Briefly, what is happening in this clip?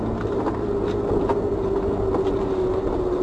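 Car driving on a snowy road, heard from inside the cabin through a dashcam: steady engine and road noise with a held hum and a few faint ticks.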